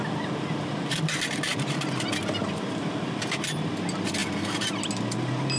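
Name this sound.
metal tools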